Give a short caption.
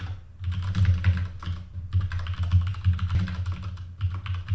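Fast typing on a computer keyboard in bursts of clattering keystrokes.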